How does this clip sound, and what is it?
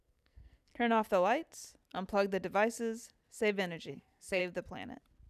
Speech > Solo speech
PSA – Save Energy
Short PSA promoting energy conservation for a better environment. Script: "Turn off lights. Unplug devices. Save energy, save the planet."